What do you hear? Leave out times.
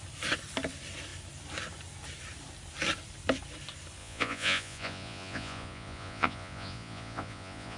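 A spoon scraping and knocking against a clay pot as a beetroot and potato mixture is stirred.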